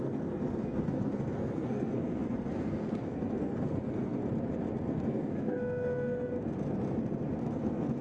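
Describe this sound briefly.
Airbus A320-family airliner's jet engines at takeoff thrust, heard inside the cabin during the takeoff roll and climb-out.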